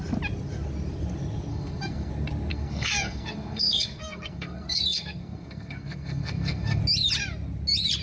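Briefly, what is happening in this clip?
Parrots calling.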